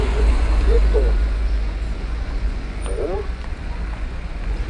Cahors, Boulevard Gambetta, Rouge Piéton
Cahors, France, 11 June